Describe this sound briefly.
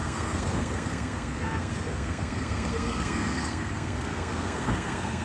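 Steady street traffic noise: vehicle engines running and passing, with voices in the background.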